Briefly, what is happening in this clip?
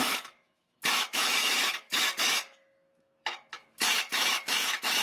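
Socket and ratchet tightening the nut of an exhaust pipe clamp.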